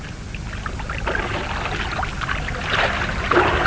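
Water splashing in a shallow rocky stream, as someone wades through it: irregular splashes that start about a second in and grow louder toward the end.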